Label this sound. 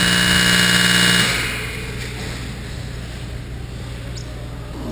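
buzzer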